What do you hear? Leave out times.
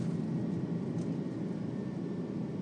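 Jet airliner cabin noise during the climb after takeoff: the engines and rushing air make a steady, deep roar, with a faint high steady whine above it.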